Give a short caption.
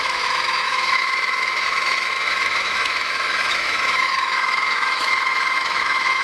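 Bench mill's spindle running at a steady whine as a small drill bit cuts into a brass padlock body, drilling out the sealed cap over a pin chamber.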